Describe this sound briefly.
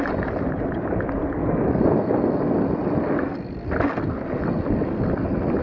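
Wind rushing over the microphone together with the rumble and rattle of a full-suspension mountain bike rolling fast down a dirt trail. A few sharp knocks come from the trail.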